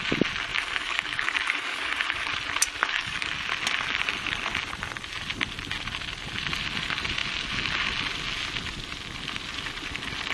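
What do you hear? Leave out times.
Bicycle tyres rolling over a gravel dirt road: a steady crunching crackle of small stones under the wheels, with scattered sharper clicks.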